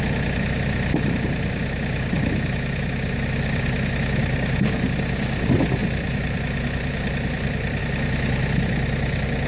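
A vehicle engine idling steadily, with a few sharp knocks as sweet potatoes are handled and dropped on the wooden truck bed.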